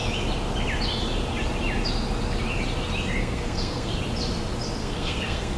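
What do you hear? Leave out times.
Many small birds chirping in overlapping short calls over a steady low background noise, like a nature ambience.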